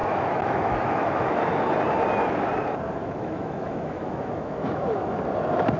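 Steady crowd noise from a cricket ground's stands, heard through a TV broadcast. It eases a little about halfway through and builds again near the end, where there is a faint crack of bat on ball as the batsman plays his shot.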